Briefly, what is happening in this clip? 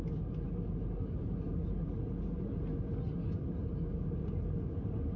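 Steady, loud cabin noise of an airliner in flight: an even low rush of engines and airflow that does not change.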